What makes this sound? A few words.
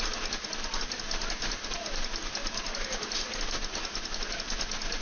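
computer mouse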